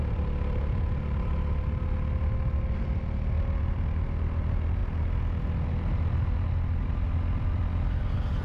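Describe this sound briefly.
Mini Indy race car's engine running steadily at speed, heard from on board over a heavy low rumble. Its pitch drifts gently up and down through the corners.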